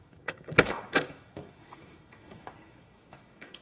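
A house's front door being opened: latch clicks and a couple of knocks, the loudest about half a second in, then a few lighter taps.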